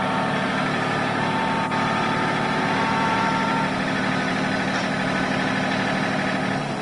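Compact tractor's engine running steadily, then stopping near the end.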